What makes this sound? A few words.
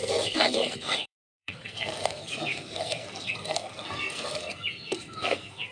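chicken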